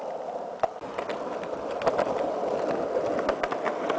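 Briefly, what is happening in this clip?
Skateboard wheels rolling steadily over rough concrete, broken by a series of sharp clacks as the board's deck and wheels smack the pavement.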